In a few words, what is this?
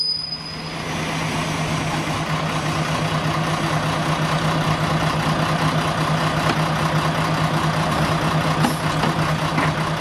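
diesel railcar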